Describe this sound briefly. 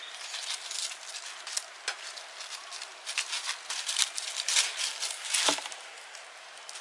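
Dry leaf litter crackling and rustling under an Italian Greyhound's paws as it walks and sniffs through the fallen leaves.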